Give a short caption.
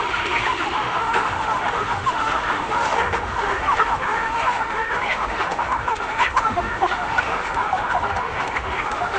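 A large flock of hens clucking continuously, many birds calling over one another at once as they crowd in at feeding time.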